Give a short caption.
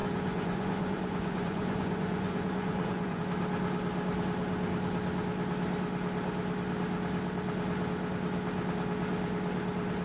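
Motor launch's engine running at a steady speed, a constant low hum with no change in pitch.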